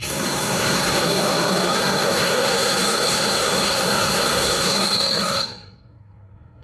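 SKIL PWRCore 20 brushless 20v cordless drill driver boring a hole into a brick, running steadily for about five and a half seconds before stopping. Its battery is on its last bar and nearly flat.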